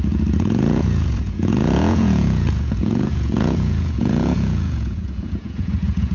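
Triumph Bonneville Speedmaster's 270-degree-crank parallel-twin engine idling through its exhaust, blipped up about four times in quick succession, the biggest rev about two seconds in, then settling back to idle near the end.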